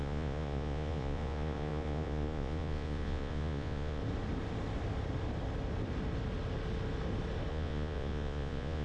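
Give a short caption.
Honda CB750 Hornet's parallel-twin engine running at a steady cruise, with heavy wind noise on the helmet microphone.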